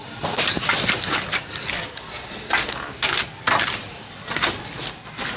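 Footsteps on a gritty concrete roof: irregular soft clicks and scuffs a few times a second.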